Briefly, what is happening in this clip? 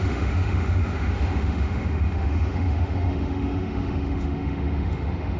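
Queensland Rail electric passenger train running away along the track, its rumble fading steadily as it recedes.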